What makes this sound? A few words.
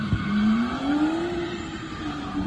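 car engine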